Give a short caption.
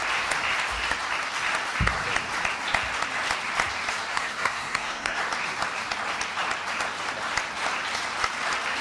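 Audience applauding.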